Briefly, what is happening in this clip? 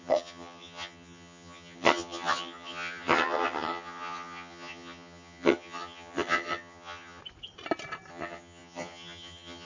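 Irregular clinks and knocks of hard objects, some ringing briefly.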